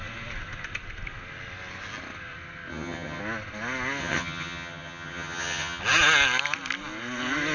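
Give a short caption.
Motocross dirt bike engine revving up and backing off again and again as it is ridden around a track, over steady wind noise on the helmet.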